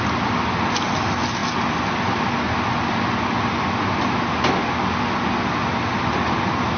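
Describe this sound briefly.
Biosafety cabinet blower running, a steady rushing airflow noise with a low hum.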